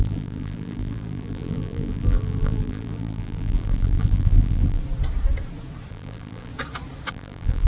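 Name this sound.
paintbrush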